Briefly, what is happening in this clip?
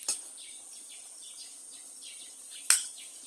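A metal serving spoon clinks against a metal cooking pot and enamel bowls as fish stew is dished out.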